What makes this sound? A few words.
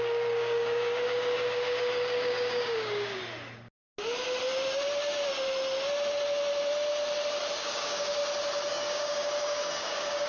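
electric ducted fan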